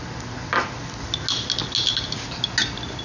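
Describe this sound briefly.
Small glassware clinking and tapping as it is handled and set down on a lab bench and balance: a scattering of separate light knocks over a steady low hum.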